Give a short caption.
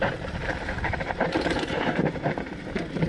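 Mountain bike riding down a dirt forest trail: a steady noisy rumble of tyres rolling over dirt and roots, with the bike rattling.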